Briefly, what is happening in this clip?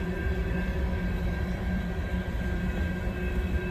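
Empty covered hopper cars of a freight train rolling past with a steady low rumble.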